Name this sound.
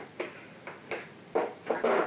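cat playing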